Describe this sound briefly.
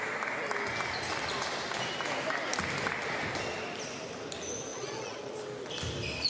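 Table tennis rallies: the ball clicking sharply off paddles and the table in quick, irregular succession, over a steady murmur of voices in a large sports hall.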